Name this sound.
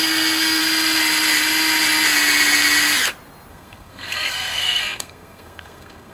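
cordless drill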